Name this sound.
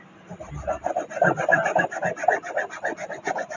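toothbrush scrubbing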